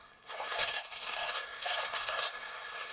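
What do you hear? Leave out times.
Toilet flushing.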